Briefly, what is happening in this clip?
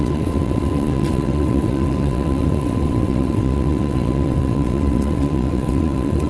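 Steady airliner cabin noise in flight: the low, even rumble of the engines and airflow heard from a window seat, with a thin steady high tone running through it.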